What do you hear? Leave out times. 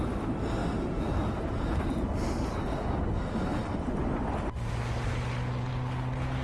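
A Hyundai SUV driving hard through deep snow: a loud, dense rush of engine, tyres and thrown snow.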